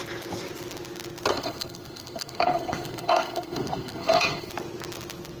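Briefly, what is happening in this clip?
A cloth wiping a whiteboard.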